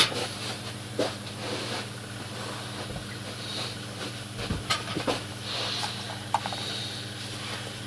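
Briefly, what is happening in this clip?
Steady low electrical hum with scattered small clicks and soft, short hissy noises.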